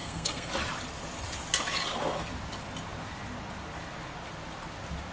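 Chicken cooking in masala with a little water, sizzling in a pan on the stove, with a few light clicks.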